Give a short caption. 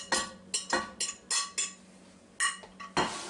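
A metal utensil clinking and scraping against a plate and the cooking pot as cut-up beef is put back into the pot.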